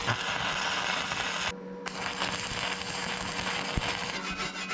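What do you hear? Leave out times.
Wire-feed (MIG) welding arc crackling and sizzling as a weld is laid in several runs, each broken by a short pause.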